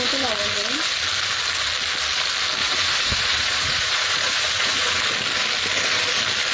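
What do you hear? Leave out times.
Chopped okra frying in hot oil in an iron karahi.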